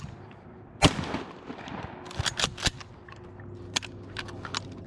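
A single loud shotgun shot about a second in, followed by several quieter sharp cracks a second or so later.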